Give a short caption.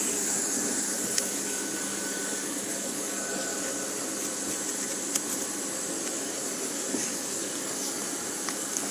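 Steady high-pitched whine and rush of an airliner's turbine running on the ground, with a few light knocks over it.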